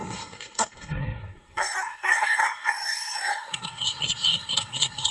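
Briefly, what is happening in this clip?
A rooster crows.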